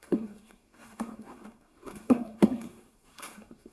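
Plastic casing of a rechargeable LED torch being handled: five knocks and clicks, the two loudest close together a little past the middle.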